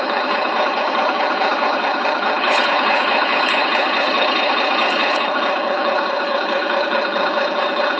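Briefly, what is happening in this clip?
RC truck sound unit playing a simulated diesel engine idling, with a steady, evenly pulsing note.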